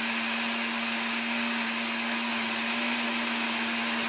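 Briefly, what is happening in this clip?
Countertop blender with a glass jar running steadily, blending a thick spinach shake with ice cubes just added; a steady motor hum with a hiss over it.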